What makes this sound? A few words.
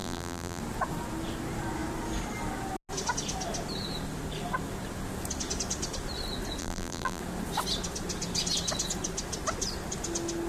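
bird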